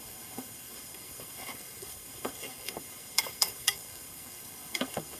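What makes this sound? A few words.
palette knife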